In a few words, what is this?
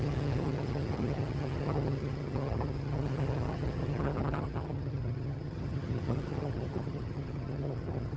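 ferry engine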